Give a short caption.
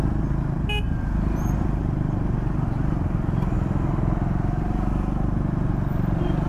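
Triumph Scrambler 400X's single-cylinder engine running at riding speed, heard from the saddle in heavy traffic.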